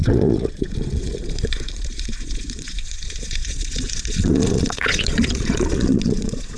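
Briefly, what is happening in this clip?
Muffled water rushing and gurgling against an underwater camera as the diver swims, with several louder gushes along the way.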